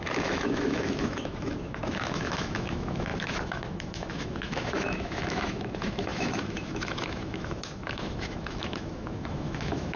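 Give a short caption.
Plastic packaging crinkling as hands handle thin plastic bags of chocolate chips.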